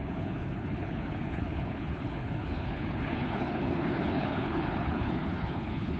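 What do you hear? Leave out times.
A Saudia Boeing 777-300ER's GE90 jet engines on its landing roll: a steady roar of engine and air noise that grows louder and brighter as the airliner rolls down the runway toward the microphone.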